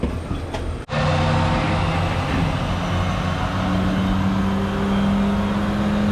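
An engine runs with a steady droning hum, its pitch creeping slightly upward. It follows an abrupt cut, about a second in, from a noisier rumble with a few knocks.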